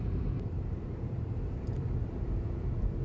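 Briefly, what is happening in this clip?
Steady low road and engine rumble of a moving car, heard inside the cabin.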